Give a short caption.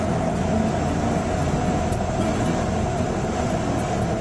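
Steady drone of a light aircraft's engine and propeller heard inside the cabin, a strong hum over a wide rush of airflow noise.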